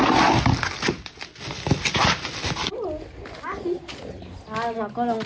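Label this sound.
grain sack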